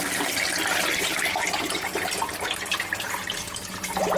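Cold water pouring in a steady stream from a kettle into a stainless steel stockpot holding a whole chicken, splashing on the water's surface as the pot fills.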